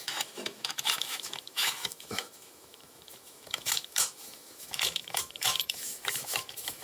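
Loading a De Lisle carbine: a series of sharp metallic clicks and clacks as the magazine and action are handled, with a quiet spell in the middle and the clicks coming thicker in the second half.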